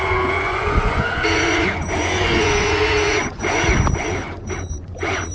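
Banax Kaigen electric deep-drop reel winding line in, its motor giving a steady whine that shifts in pitch and cuts out briefly a few times in the second half, over a low engine hum. A high, intermittent beep joins about one and a half seconds in.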